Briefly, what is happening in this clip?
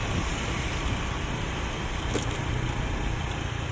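Steady road noise from a moving vehicle on a city road: a low engine hum with tyre and traffic noise around it.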